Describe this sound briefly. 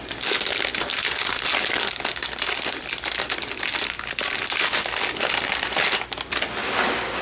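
A few scattered clicks and knocks as a graphics card is lifted out of the computer case.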